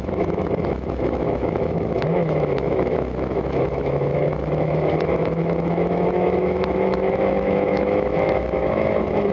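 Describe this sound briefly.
Rally car engine heard from inside the cabin, driven hard on a special stage: the revs climb and drop repeatedly as it pulls up through the gears and shifts, over steady road and tyre noise.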